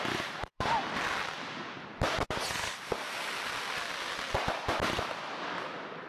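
Aerial fireworks bursting overhead in a loud, continuous barrage of bangs and crackling. The sound cuts out suddenly for a moment twice, about half a second in and near the middle.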